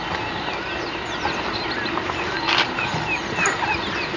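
African wild dogs twittering at a kill: many short, high, falling squeaks, several a second, faint, with a couple of brief clicks among them.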